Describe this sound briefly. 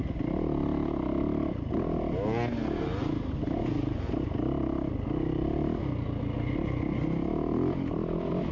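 Dirt bike engine running hard under a rider, its pitch rising and falling as the throttle is opened and closed over and over.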